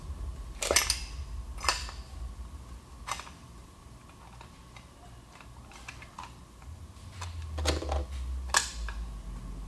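Metal clinks and knocks from an automatic transmission's clutch drum and small parts being handled and set down on a workbench: scattered sharp knocks a second or two apart over a faint steady hum.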